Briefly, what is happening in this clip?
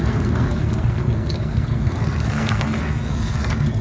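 Ohio River water lapping along the bank in small scattered splashes, over a steady low rumble.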